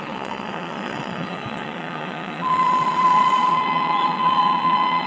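Train horn held in one steady blast of about three seconds, starting about three seconds in, over a steady background hiss.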